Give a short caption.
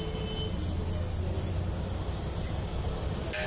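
Steady low roar of a street-stall gas wok burner mixed with street traffic.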